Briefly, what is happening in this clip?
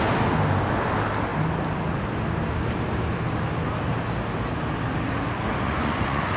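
Road traffic going by: a steady rush of cars with engine hum, swelling and fading several times as vehicles pass close.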